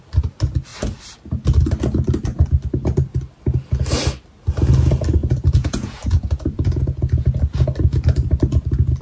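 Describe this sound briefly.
Fast typing on a MacBook Air laptop keyboard.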